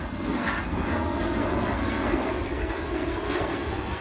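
Jet noise from a Boeing 737-700's twin CFM56-7B turbofans at takeoff thrust as the airliner climbs out, a steady rushing rumble.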